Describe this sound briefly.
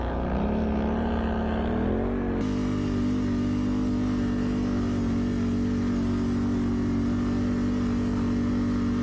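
Can-Am ATV's V-twin engine running under steady throttle while riding.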